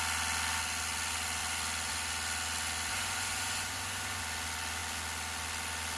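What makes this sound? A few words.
car engine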